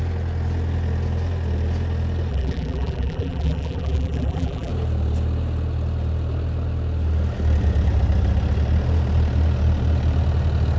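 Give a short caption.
Heavy diesel construction-machine engine running steadily at idle.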